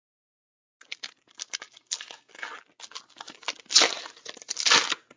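A Topps Heritage baseball card pack's plastic wrapper being torn open by hand: a run of crinkling crackles, starting about half a second in, with two loudest rips near the end.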